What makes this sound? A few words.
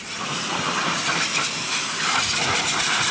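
pressure washer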